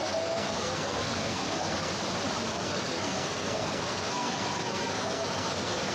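Heavy rain with a torrent of floodwater rushing across paved ground, a loud, steady rush of water.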